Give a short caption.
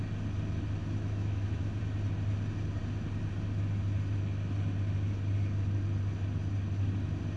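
Piston engine and propeller of a light single-engine aircraft in flight, heard inside the cabin as a steady low drone that holds unchanged.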